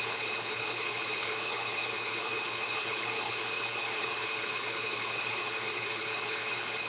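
Electric stand mixer running steadily, its beater churning butter and sugar in a stainless steel bowl: creaming the butter and sugar for a cake batter. A single light click about a second in.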